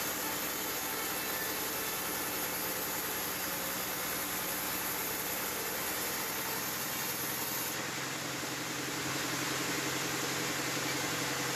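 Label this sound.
band saw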